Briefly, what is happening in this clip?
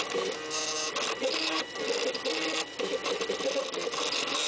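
Stepper motors of a MakerBot-kit 3D printer whining as the print head and platform move while printing, the pitch jumping from one steady tone to another with each change of move and short stops between. A faint steady high tone runs underneath.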